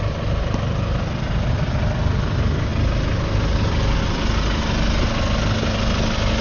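Odyssey OD-330 camper truck's engine idling at a standstill, a steady low running sound. A steady hum joins it about five seconds in.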